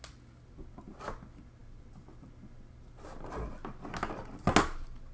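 Clear plastic Rubik's Magic puzzle tiles and their strings being handled on a desk: light scattered clicks and rustling, getting busier in the second half, with a couple of sharper clicks of tiles knocking together near the end.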